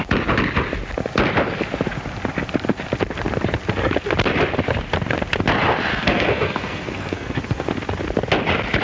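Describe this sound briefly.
Gunfight on horseback: many gunshots fired in quick, irregular succession, with galloping horses' hooves, under the hiss and crackle of an early sound-film soundtrack.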